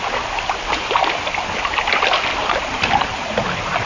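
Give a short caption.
Wooden spoon stirring beaten egg in a small pan: faint, irregular wet sloshing and scraping, with pieces of cheese and tomato dropped in.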